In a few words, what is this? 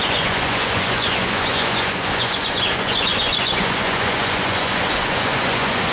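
bird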